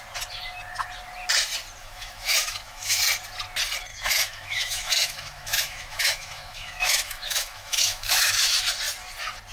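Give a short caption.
A kitchen knife cutting crisp romaine lettuce leaves, with scattered crunching snaps.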